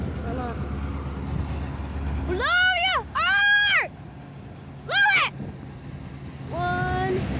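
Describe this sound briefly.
Steady low rumble of a passing Norfolk Southern diesel train.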